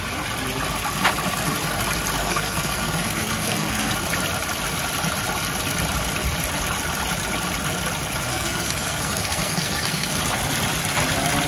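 Steady outdoor town-street noise, an even hiss-like wash, with one sharp click about a second in.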